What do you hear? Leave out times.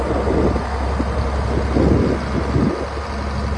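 Diesel engine of an old Caterpillar motor grader running steadily under load as it creeps along, its blade scraping and spreading sand. Short thumps come at irregular intervals over the engine's low drone.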